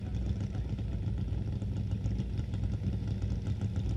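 Pro Stock drag-racing motorcycles idling at the starting line before the launch, a steady low engine sound.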